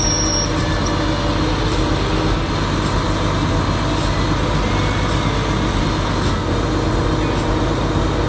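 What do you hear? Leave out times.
Flatbed lorry's diesel engine running steadily while its hydraulic loader crane lifts a load off the bed.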